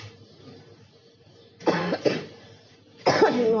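A person coughing: two short coughs in quick succession about two seconds in.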